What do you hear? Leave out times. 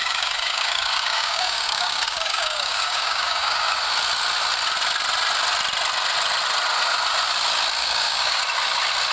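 Tractor diesel engines running hard under load, one tractor towing another that is stuck in deep mud on a rope. The noise is steady and thin.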